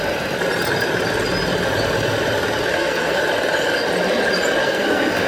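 Radio-controlled model machinery running: a steady high whine over a dense mechanical hum.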